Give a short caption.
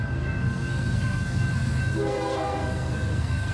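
Diesel freight locomotive's air horn sounding the grade-crossing signal: two long blasts, one short.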